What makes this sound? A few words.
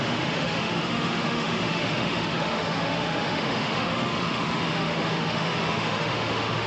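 tractor engine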